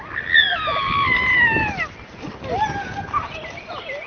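A young child's long, high-pitched squeal that slowly falls in pitch over about two seconds, followed by a shorter call about three seconds in.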